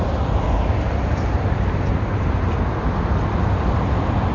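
Steady city street ambience: a continuous hum of road traffic with no single event standing out.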